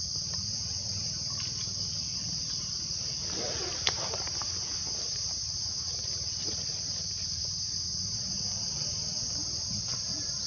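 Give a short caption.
Steady, high-pitched chorus of insects, with a low rumble underneath and a few sharp ticks scattered through.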